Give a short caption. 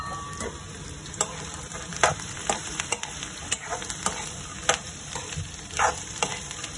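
Sprouted black chickpeas and onions sizzling in hot oil in a metal kadhai, stirred with a metal spatula that scrapes and knocks against the pan over and over.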